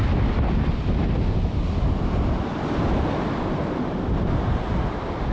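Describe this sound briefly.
Strong storm wind buffeting the microphone, rising and falling in gusts, over the wash of Baltic Sea surf breaking on the beach.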